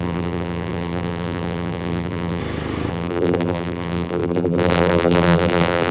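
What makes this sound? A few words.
snowmobile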